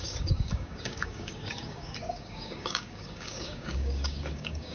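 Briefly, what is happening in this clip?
A person eating rice and fish with the hands, close to the microphone: chewing and lip-smacking with many small scattered clicks.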